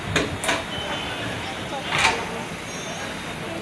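Passenger train coaches rolling slowly past, a steady rumble with three sharp clacks, the loudest about two seconds in, and faint voices in the background.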